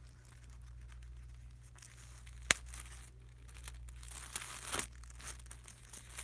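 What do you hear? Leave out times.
Plastic packaging of a pack of sanitary pads crinkling and rustling as it is handled and a wrapped pad is pulled out.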